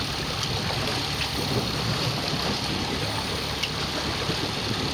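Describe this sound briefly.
A boat's engine running steadily, mixed with a constant rushing noise of wind and sea.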